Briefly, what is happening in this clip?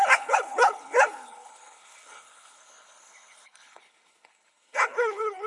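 Dogs barking: a quick run of about six loud barks.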